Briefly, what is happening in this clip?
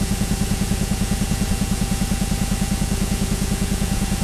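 8mm film projector running: a fast, even mechanical clatter with a faint steady hum.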